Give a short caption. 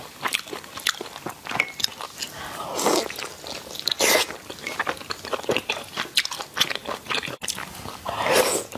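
Close-miked eating of soft boiled dumplings: wet biting and chewing with many small mouth clicks.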